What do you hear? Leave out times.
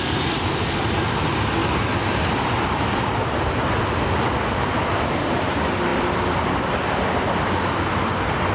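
Continuous jet airliner engine noise, a steady loud rush.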